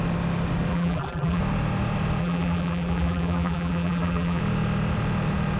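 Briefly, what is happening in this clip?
Ducati Streetfighter V2's 955 cc L-twin engine running steadily at road speed over a constant rush of wind and road noise.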